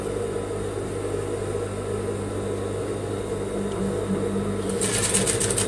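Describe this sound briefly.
Industrial flat-bed sewing machine running, stitching folded binding onto a collar edge: a steady motor hum.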